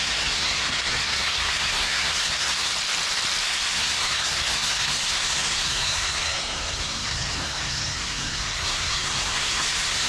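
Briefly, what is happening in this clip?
A whole chicken deep-frying in a large pot of hot oil, the oil sizzling and bubbling in a steady hiss.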